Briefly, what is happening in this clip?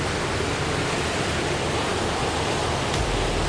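Steady, fairly loud rushing noise like surf or wind, even and unbroken.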